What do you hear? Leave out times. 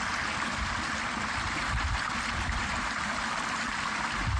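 Small upland beck running steadily over stones in a steep grassy gully.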